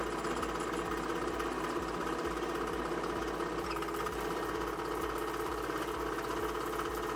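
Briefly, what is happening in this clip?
Pillar drill press running with a 16 mm bit, drilling into a metal workpiece clamped in a vice: a loud, steady machine noise.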